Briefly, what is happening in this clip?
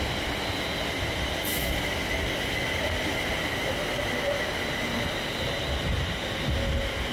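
London Northwestern Railway Class 350 electric multiple unit running past.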